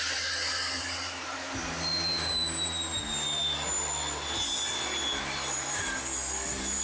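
DeWalt DWE7470 table saw running, its motor humming with a high whine that comes in about one and a half seconds in and sags slowly in pitch.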